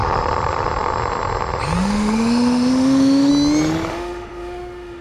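An RC plane's electric motors whine as the plane's Magnus-rotor buckets spin and its propeller turns. About two seconds in, the motor throttles up with a rising whine, and the sound fades after about four seconds as the plane moves away.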